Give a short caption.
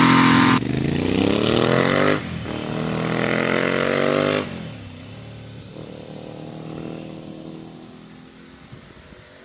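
Cagiva Raptor 1000's V-twin engine running hard at high revs under load on a roller dyno.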